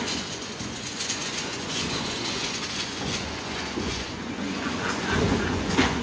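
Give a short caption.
Hollow plastic road barriers scraping and knocking as they are dragged across the street and stacked, over a steady rough street noise.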